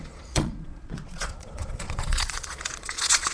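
Foil wrapper of a hockey card pack crinkling in the hands, with scattered light ticks, the rustling getting busier about halfway through.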